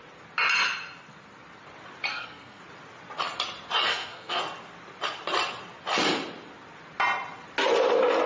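Metal gym weight plates knocking and clanking as they are handled and set down: about ten separate sharp clanks with short ringing, the longest and loudest clatter near the end.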